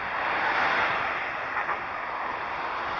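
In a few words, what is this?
wind noise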